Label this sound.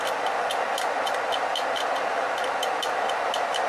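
clicks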